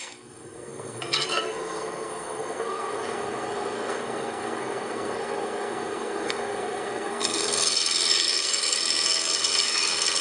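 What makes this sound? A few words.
wood lathe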